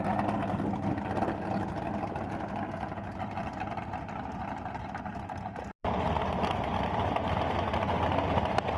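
Race car engines idling. The first engine fades slowly over about six seconds; then the sound cuts abruptly to a steadier, louder engine idle.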